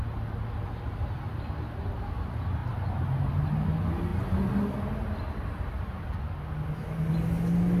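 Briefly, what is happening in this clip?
Low, steady rumbling of thunder.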